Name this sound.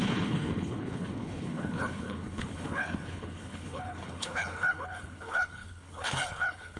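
goose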